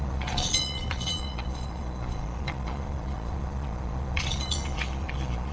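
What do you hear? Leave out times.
A hand brush scrapes and knocks against the metal foot of an RV leveling jack to clear off debris. It comes in three bouts of ringing metallic clinks, over a steady low hum.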